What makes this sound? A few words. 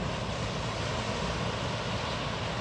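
surf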